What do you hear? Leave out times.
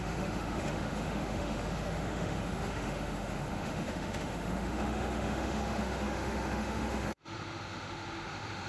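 Diesel farm tractor engines running steadily while working a field.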